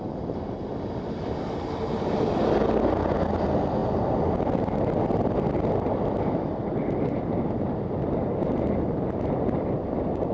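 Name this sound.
wind noise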